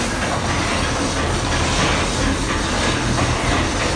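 Steady hissing, rumbling ambience with a low hum underneath, from the store's spooky background soundscape.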